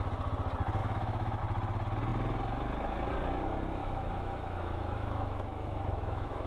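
Motorcycle engine running loudly and steadily, with a rapid, even chug of firing pulses.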